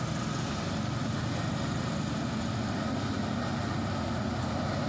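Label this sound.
truck engine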